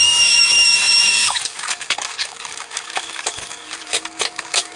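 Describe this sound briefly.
RIDGID wet/dry shop vacuum running with a steady high whine and hiss as it sucks out a car's footwell.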